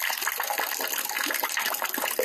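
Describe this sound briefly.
Water drops, likely snowmelt, falling and splashing into a galvanized metal washtub full of water.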